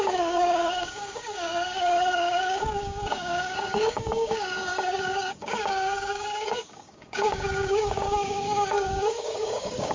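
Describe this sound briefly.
Electric disc sander-polisher with a 36-grit disc sanding paint off a flat metal-framed surface. Its motor gives a steady whine that sags and wavers in pitch as it is pressed into the work.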